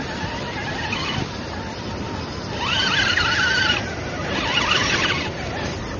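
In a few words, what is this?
RC car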